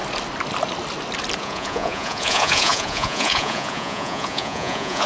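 Water splashing and running, with a few louder splashes about two and a half to three and a half seconds in.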